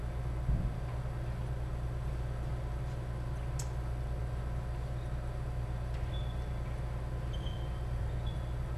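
Badminton rally over a steady low hum: sharp racket strikes on a shuttlecock about three and a half seconds in and again near the end, with short shoe squeaks on the wooden court floor in between.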